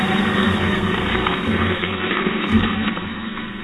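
A steady low hum with an uneven rumble beneath it, slowly fading out.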